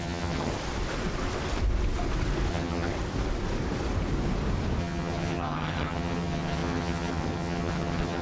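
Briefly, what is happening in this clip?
Ocean surf breaking and washing into a sea cave: a steady, loud rush of water with a deep rumble.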